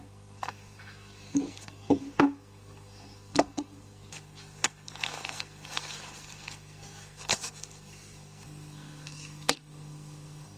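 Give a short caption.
Tools and wood being set down and handled on a board laid across plastic sawhorses: a string of separate knocks and clatters.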